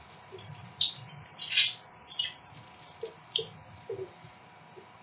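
Scattered faint clicks, rustles and soft knocks of a person moving about and handling small objects, over a faint steady thin tone.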